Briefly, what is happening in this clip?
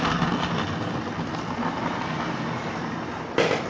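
OO-gauge model train running on the layout's track.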